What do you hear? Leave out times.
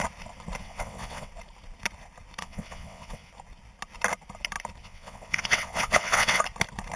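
Dry grass swishing and scraping against a collar-mounted camera as a hunting dog runs through a field, with its footfalls beneath.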